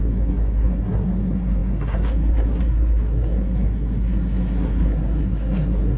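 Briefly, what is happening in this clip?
Diesel engine of a New Holland Kobelco E50.2 mini excavator running steadily under work.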